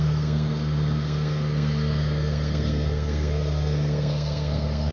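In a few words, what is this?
street sweeper engine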